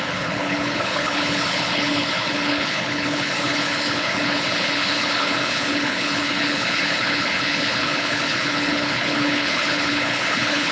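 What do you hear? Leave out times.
Four-engined Airbus A340 jet taxiing toward the listener: a steady engine whine and rush with a constant low hum underneath, slowly growing louder as it nears.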